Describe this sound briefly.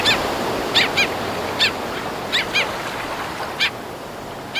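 Calls of a mixed flock of coastal seabirds over a steady wash of surf.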